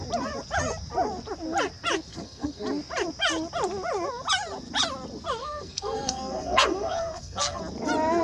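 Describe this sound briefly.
A litter of young puppies whining and squealing.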